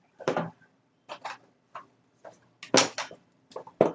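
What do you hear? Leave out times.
Hard plastic clicks, knocks and rattles as a Bosch blow-moulded tool case is opened and its cordless drill and battery pack are handled. There are many separate sharp knocks.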